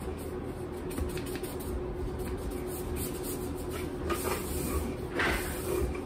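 Plastic fondant smoother rubbing and scraping softly against the fondant covering the side of a cake, with small ticks and a louder scrape about five and a half seconds in, over a faint steady hum.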